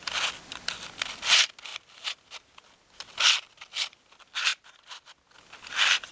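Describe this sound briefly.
A Square-1 puzzle's plastic layers being twisted and sliced rapidly by hand to scramble it. It makes quick, irregular clicks and scraping as the pieces slide past one another.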